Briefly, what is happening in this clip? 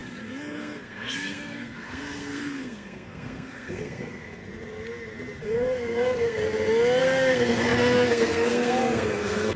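Racing snowmobiles' 600 two-stroke engines revving up and falling off again and again over the jumps.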